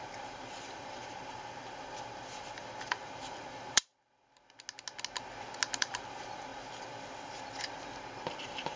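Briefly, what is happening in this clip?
Sharp plastic-and-metal clicks from a WE G39 (G36) gas-blowback airsoft rifle's trigger assembly worked by hand, as the fire selector lever is snapped between positions and the trigger is pulled. There are a few loud single snaps.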